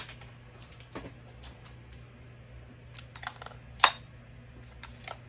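Handling noise as an old chainsaw is picked up off a workbench: a scatter of sharp clicks and light knocks of plastic and metal, the loudest a sharp knock about three and a half seconds in, over a steady low hum.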